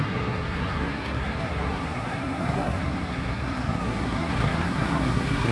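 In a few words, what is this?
car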